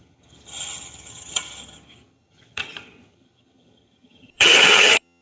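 Granulated sugar pouring into egg whites in a stainless-steel bowl, a grainy hiss lasting about a second and a half. A single tap follows. Near the end comes a loud half-second burst of noise that cuts off suddenly.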